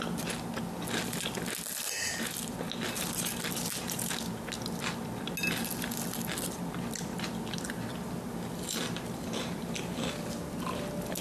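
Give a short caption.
Crisp baked puff pastry of a mille-feuille crunching and crackling as a fork breaks down through its layers.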